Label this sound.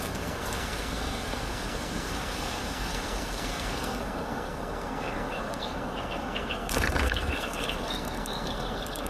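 birds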